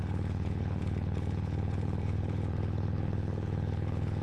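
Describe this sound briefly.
Motorcycle engine running steadily at road speed while riding, its note dipping briefly a few times.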